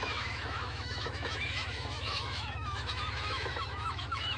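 A flock of gulls calling at once, many short overlapping cries, over the low steady drone of the fishing boat's engine.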